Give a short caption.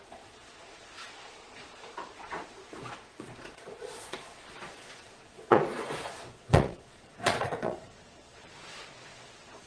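Ceramic pots, glass jars and a baking dish being set down and shifted on wooden cupboard shelves: irregular clinks and knocks, a few ringing briefly.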